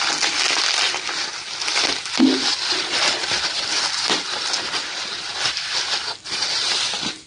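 Bubble wrap crinkling and rustling as hands pull it apart to unwrap a small plastic model horse, with scattered sharp crackles.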